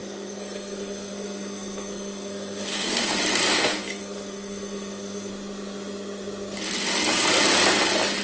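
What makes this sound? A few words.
sewing machine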